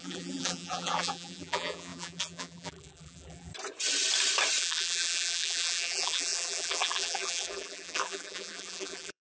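Mushroom and cabbage batter deep-frying in hot oil in a steel kadai. At first a wire spider strainer clinks and scrapes against the pan. About four seconds in, fresh batter hits the oil and a loud sizzle starts; it carries on with a few clinks and cuts off suddenly near the end.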